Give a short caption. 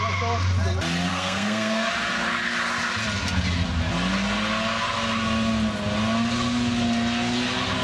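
A rally car's engine driven hard through a slalom, its pitch repeatedly dropping and climbing again as the driver lifts, brakes and accelerates between gates. Its tyres squeal on the asphalt through the turns.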